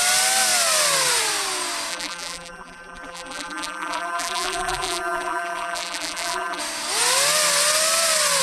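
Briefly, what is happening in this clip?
DJI FPV drone's motors and propellers whining over a rushing hiss.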